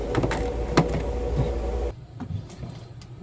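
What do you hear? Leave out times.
Sharp plastic clicks and taps from hands handling a printer's casing and a removed plastic part, over a steady background hum.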